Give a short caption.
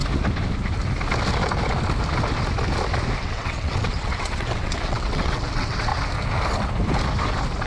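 Wind buffeting an action-camera microphone as a mountain bike rolls downhill at speed over a dirt and gravel trail.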